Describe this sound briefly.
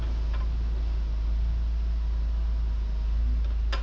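Steady low hum of shop background noise.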